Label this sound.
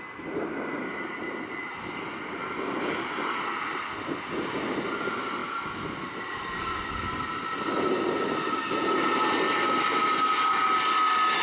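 jet airliner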